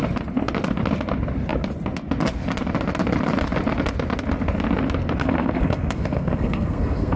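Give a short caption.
Aerial fireworks display: a dense, continuous barrage of many rapid bangs and crackles over a steady low rumble.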